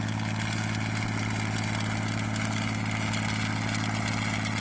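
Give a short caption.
Antique Case tractor engine running hard under load while pulling a weight-transfer sled.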